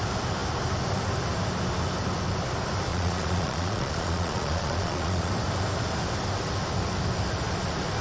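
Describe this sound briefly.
Cessna Grand Caravan's Pratt & Whitney PT6A turboprop engine and propeller running steadily on final approach, heard loud inside the cockpit: a constant low drone with a thin high whine over it.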